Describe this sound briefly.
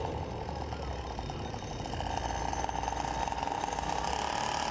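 Small gas engine of a stand-up motor scooter running under way, its pitch rising and falling as the throttle is worked.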